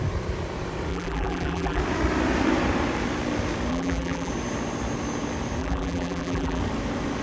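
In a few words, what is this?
drone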